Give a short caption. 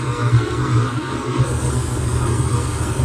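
TCL TWF75-P60 direct-drive inverter front-load washing machine running steadily at speed in its final spin, its drum and motor giving a deep, even hum.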